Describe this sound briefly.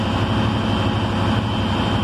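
Steady, unchanging drone of the tow truck's engine idling, heard from inside the cab.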